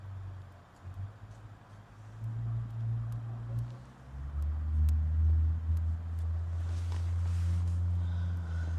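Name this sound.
hum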